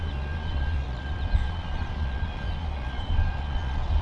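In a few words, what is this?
train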